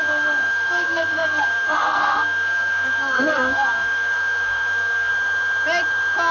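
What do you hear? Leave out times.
Loud steady hiss with a constant high-pitched whine over voice-call audio, with a wordless voice rising and falling through it.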